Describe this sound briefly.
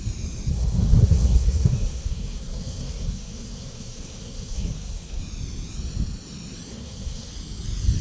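Aerosol can of black enamel spray paint hissing steadily as a first light coat goes onto steel mounting plates. Gusts of wind rumble on the microphone.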